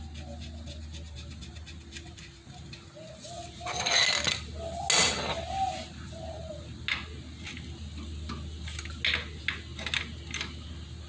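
Metal-on-metal clinking of a box spanner on a motorcycle's oil drain bolt, with the metal drain pan close by. There is a louder clatter about three and a half seconds in and another a second later, then a handful of single sharp clinks near the end as the drain bolt is tightened.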